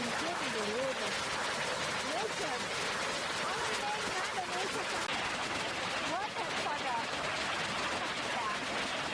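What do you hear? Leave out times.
Narada Falls, a tall waterfall flowing full after recent rainfall, rushing steadily as a loud, constant hiss of falling water. Faint voices can be heard now and then beneath it.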